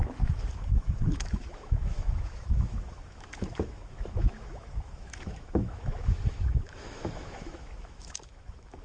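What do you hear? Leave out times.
Kayak paddle strokes: the blades dipping and splashing in the water at an uneven pace, with drips falling off them.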